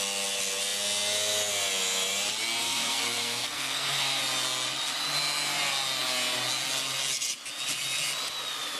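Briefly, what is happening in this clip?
Angle grinder cutting through a dirt bike's drive chain: a loud, continuous whine with a grinding hiss.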